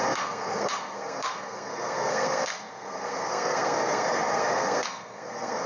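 Five sharp hammer blows on metal at the lathe's four-jaw chuck and workpiece, three quick ones close together and then two more spaced out, over a steady background hum.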